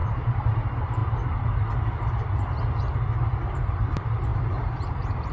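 Steady low rumble with a haze of noise above it, and faint short high chirps of Eurasian tree sparrows scattered through.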